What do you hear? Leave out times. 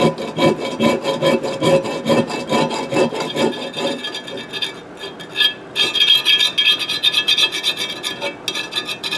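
Rapid hand rubbing and scraping strokes on a loudspeaker basket, cleaning the old foam surround residue off its rim, with a few short pauses.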